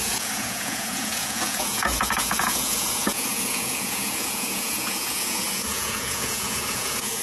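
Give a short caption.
Steady rush of running water.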